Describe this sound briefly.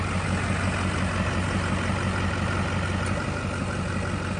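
Duramax 6.6 L V8 diesel idling shortly after a cold start, with no typewriter tick, the tick quieted by Mobil 1 Turbo Diesel Truck 5W-40 oil.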